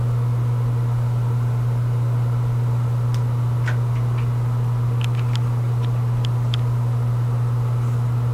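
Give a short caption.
A steady low hum with fainter higher overtones, unchanging in level.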